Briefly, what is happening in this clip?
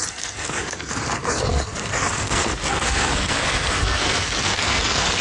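Irregular rustling and crinkling noises, many short scratchy crackles in close succession.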